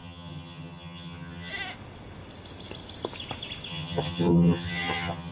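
A farm animal bleating several times in short, wavering calls, the loudest one just before four and a half seconds in.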